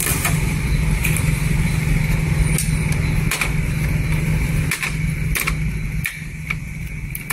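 Scattered light plastic clicks and taps as the Epson L3250 printer's trays and covers are handled and its blue shipping tape is pulled off, a dozen or so irregular clicks over a steady low hum.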